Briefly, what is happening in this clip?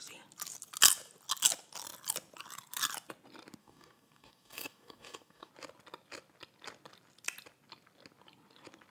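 Close-miked chewing and biting of a grilled hot pepper cheese sub, wet mouth sounds with crisp crunches.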